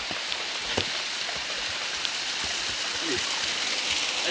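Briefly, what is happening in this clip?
A small woodland stream running over rocks, a steady rush of water.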